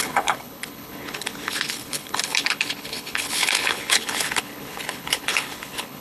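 Crinkling of the small plastic bag of toy parts and the paper instruction leaflet from a Kinder Surprise capsule as they are handled and unfolded, in faint, irregular crackles.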